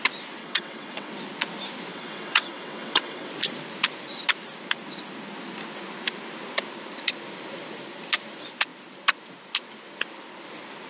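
Tarot cards being shuffled by hand: short, sharp card clicks about every half second, with a brief pause midway.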